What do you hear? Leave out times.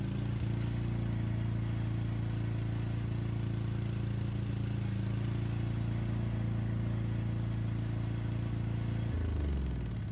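Craftsman T210 riding mower's engine running steadily while the mower is test-driven after a drive-belt replacement, with the cutting deck removed so no blades are turning; it gets louder as it comes closer.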